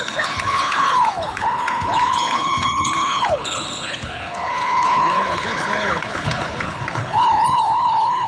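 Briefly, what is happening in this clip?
A basketball being dribbled on a hardwood gym floor, with players' sneakers squeaking sharply and repeatedly on the court in clusters.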